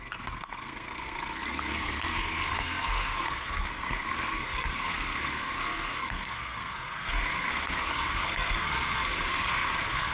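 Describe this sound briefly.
Dirt bike engine heard from an onboard camera while riding a motocross track, the revs rising and falling with the throttle and easing off several times. Sharp knocks from the bike hitting bumps come through now and then.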